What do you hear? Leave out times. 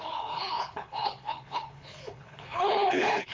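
Baby laughing hard: a fast run of short, high-pitched laughs.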